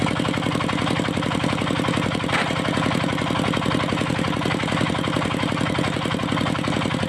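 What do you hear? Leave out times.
Diesel-powered, belt-driven circular saw of a mobile sawmill running steadily.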